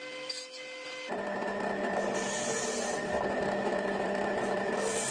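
Table saw running, with a short sharp cutting sound about once a second as small wooden pieces are cut. About a second in it gives way to a drill press motor running while its twist bit bores into a pine board, with two bursts of louder chip-cutting hiss as the bit bites.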